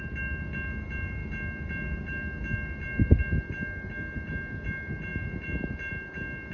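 Railroad crossing bell ringing steadily at about three strikes a second, over a low rumble, with a single thump about three seconds in.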